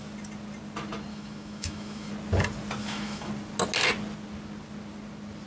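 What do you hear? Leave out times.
Small clicks and taps from hands handling tools and materials at a jig-tying vise.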